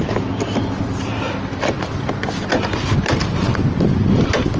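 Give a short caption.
Plastic interior door trim on a 2013 Toyota RAV4 being pressed and pushed into place by hand, with a dozen or so sharp clicks and snaps, spread unevenly, as the trim clips seat.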